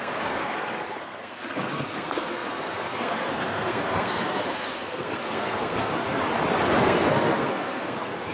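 Ocean surf breaking and washing up the beach, with wind buffeting the microphone. The surf swells loudest about seven seconds in.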